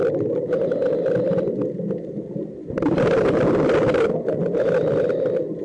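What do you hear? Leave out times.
Muffled underwater noise from a camera below the surface.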